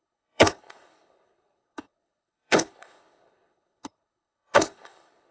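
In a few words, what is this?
rifle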